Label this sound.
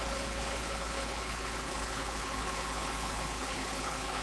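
car engine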